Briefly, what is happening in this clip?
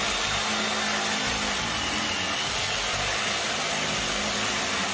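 DeWalt jigsaw running steadily, its blade cutting through a clamped wooden board.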